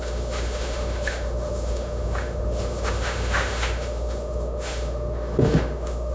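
Salt being poured and spread over pieces of pork loin in a plastic container: faint, intermittent gritty rustling and scraping, with one sharper knock about five and a half seconds in.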